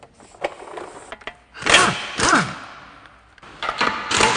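Impact wrench run in two short bursts about two seconds in, each winding down in pitch, then a longer run near the end on the car's wheel bolts as they are undone for wheel removal.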